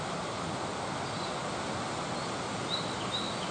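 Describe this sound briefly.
Kingfisher calling.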